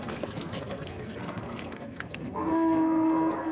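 A vehicle horn sounds one steady, held blast of about a second near the end. Before it there is a busy background of overlapping voices and calls.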